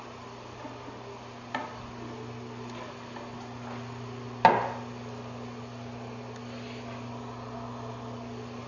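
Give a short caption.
Crane Athens tank toilet flushing.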